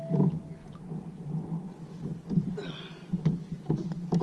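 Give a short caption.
Water sloshing against a kayak's hull, with repeated knocks and thumps as a gaffed king mackerel is hauled aboard onto the plastic kayak.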